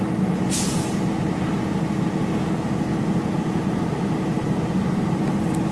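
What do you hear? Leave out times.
Diesel locomotives running in a low, steady rumble with a hum, heard from inside a car cabin.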